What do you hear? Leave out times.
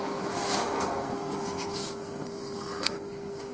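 Potter's wheel motor humming steadily while wet fingers rub against the spinning clay of a small thrown lid.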